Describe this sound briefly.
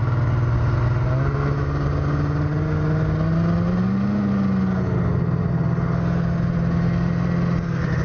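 Yamaha snowmobile engine running under way, heard from the rider's seat.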